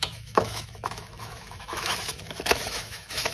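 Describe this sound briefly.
Paper banknotes rustling and crinkling as they are counted by hand, with irregular soft flicks as the notes are fanned and moved.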